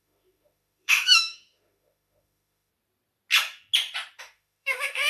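Indian ringneck parakeet vocalising in shrill, high-pitched calls: one call about a second in, a few short chirps around four seconds, then a longer run of chatter near the end.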